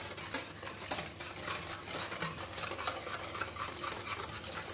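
Metal whisk beating liquid in a stainless steel pot: quick, irregular clinks and scrapes of the wires against the pot's sides and bottom. It is whisking chocolate sauce mix into cold milk so that it does not form lumps.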